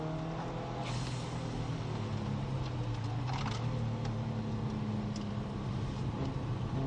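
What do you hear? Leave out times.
Subaru Impreza's engine heard from inside the car under hard track driving, repeatedly revving up through the gears and dropping back under braking. Several short, sharp cracks cut in along the way.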